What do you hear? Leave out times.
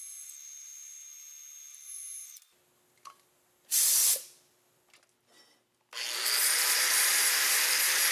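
Angle grinder with a flap disc grinding the edge of a steel plate.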